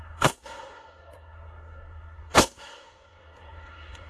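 Two shots from a Smith & Wesson M&P9 9 mm pistol, about two seconds apart, each trailing off in a short echo.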